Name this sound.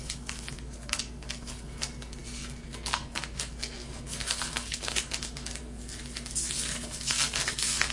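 card pack wrapper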